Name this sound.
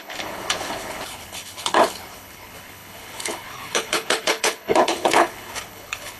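cordless drill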